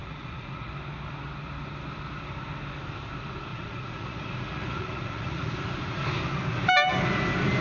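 Pacific National NR-class diesel-electric locomotives hauling a long freight train, their engine rumble growing steadily louder as the train approaches. About six and a half seconds in there is a brief sharp toot of the horn.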